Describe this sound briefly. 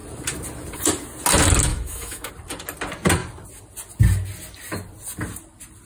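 A house door and the phone being handled while going back indoors out of strong wind: a string of knocks and clunks.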